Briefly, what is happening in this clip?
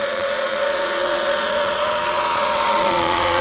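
Modified 4x4 pulling truck's engine running through open exhaust stacks.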